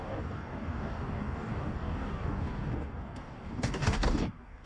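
Road and engine noise of a motorhome driving on the highway: a steady low rumble. About four seconds in comes a brief, much louder rush of noise, after which the rumble is quieter.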